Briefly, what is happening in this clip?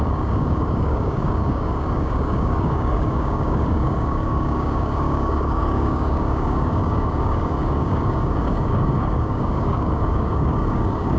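CFMoto CForce 600 ATV's single-cylinder engine and drivetrain running steadily under way on a gravel track, a deep rumble with a thin steady whine above it.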